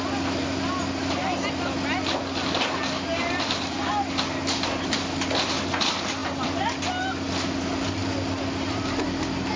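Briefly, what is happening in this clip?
A steady low hum of fairground ride machinery.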